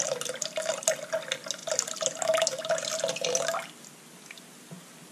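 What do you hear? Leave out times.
Lye-water solution poured in a thin stream from a glass measuring cup into melted lard and coconut oil in a crock pot.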